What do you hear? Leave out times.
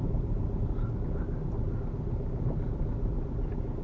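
Inside the cabin of a VW Golf Mk4 as it drives on a rough dirt track: the 1.9 TDI four-cylinder turbodiesel runs at low revs under a steady low rumble from the tyres and suspension.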